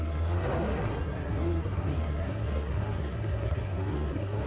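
Monster truck's supercharged V8 engine running loud at varying throttle as the truck balances on a dirt ramp.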